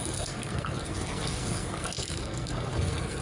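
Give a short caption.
Water from a handheld shower sprayer running over a scalp and splashing into a wash basin, a steady trickle with scattered drips.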